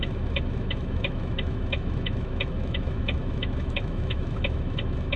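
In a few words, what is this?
vehicle engine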